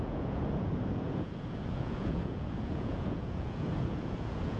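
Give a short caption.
Airflow buffeting the microphone of a camera carried on a tandem paraglider in flight.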